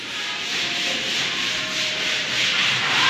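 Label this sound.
rubbing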